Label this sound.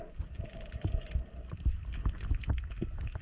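water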